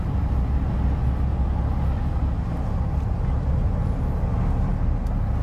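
Motor vehicle driving: steady engine and road noise that picks up in loudness at the start and then holds even.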